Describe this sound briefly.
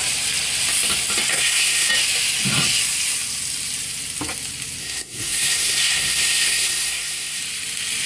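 Oil sizzling steadily in a hot cast-iron grill pan, with a few light clicks of metal tongs.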